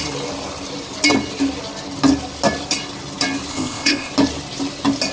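Metal ladle stirring tomato-onion masala in a stainless steel pot. It knocks and scrapes against the pot's sides about once a second, each knock with a short metallic ring, over the sizzle of the masala frying as the spices and salt are mixed in.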